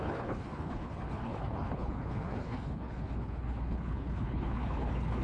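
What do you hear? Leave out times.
Ex-DB class 624 diesel multiple unit passing, with a continuous diesel rumble and wheels clacking over the rail joints.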